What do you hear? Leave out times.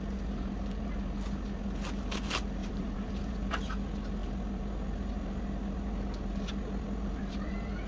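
Plastic cling film crinkling and clicking now and then as gloved hands peel it off a chocolate log, over a steady low hum.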